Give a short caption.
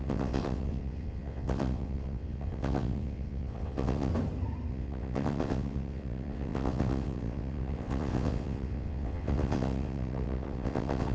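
Train wheels running over rail joints.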